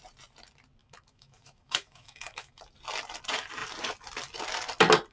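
Thin plastic mailer bag crinkling and rustling as it is handled and opened, in scattered faint crackles that thicken in the second half, with a louder short rip shortly before the end.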